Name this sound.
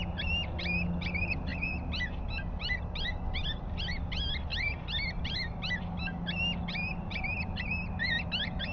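animal chorus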